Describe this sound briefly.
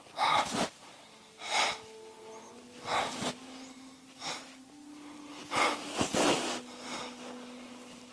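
Short, forceful exhales through the mouth, one on each swing of a standing spinal twist, the air squeezed out on each turn.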